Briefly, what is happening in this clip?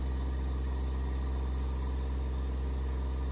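Kubota diesel engine of a Miller EnPak running steadily while it powers the hydraulic crane.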